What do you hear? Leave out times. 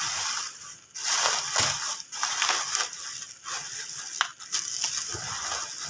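Shiny plastic packaging wrap crinkling and crackling as it is handled and pulled off a parcel, with irregular rustling and a few sharp snaps.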